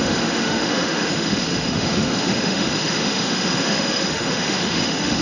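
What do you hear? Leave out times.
Fighter jet engines running on a carrier flight deck: a steady jet rush with several constant high whining tones.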